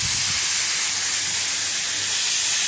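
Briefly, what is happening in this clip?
Marinated chicken strips and sliced onions sizzling in a hot frying pan, just tipped in: a steady, even hiss.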